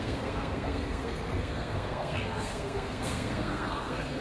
Aarau, Tuchlaube under the arc, Schweiz - Tuchlaube arc
In front of the theater